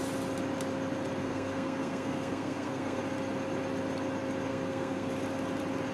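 A steady electrical hum with a fan-like whir, two low tones held unchanged, with a faint tick about half a second in.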